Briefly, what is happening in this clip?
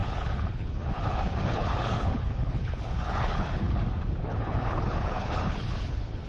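Wind buffeting a helmet-mounted camera's microphone while skiing downhill. Over it.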